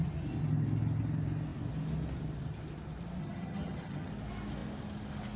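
Maruti Suzuki Celerio hatchback's engine running at low speed as the car manoeuvres; its steady low hum rises slightly in pitch about three and a half seconds in.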